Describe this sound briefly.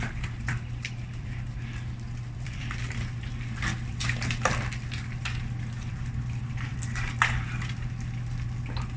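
Clumps of wet snow dropping from tree branches and landing as scattered soft pats and taps, irregular and unhurried.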